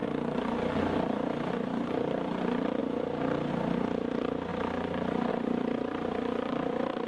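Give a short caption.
Eurocopter EC155 twin-turbine helicopter running steadily and loud: an even turbine whine layered over rotor noise, with no change in pitch or level.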